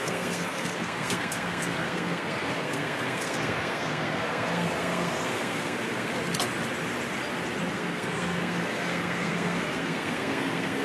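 Steady outdoor background noise: an even hiss with a faint low hum that comes and goes, and a few light clicks.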